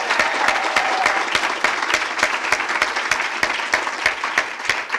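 Audience applauding, with a few loud claps close by striking about three times a second; the applause thins out near the end.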